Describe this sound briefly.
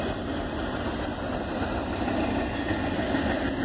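Norfolk Southern intermodal freight train rolling past, its container-laden cars making a steady noise of wheels on the rails.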